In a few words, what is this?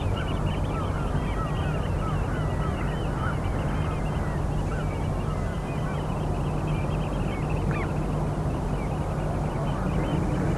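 bird flock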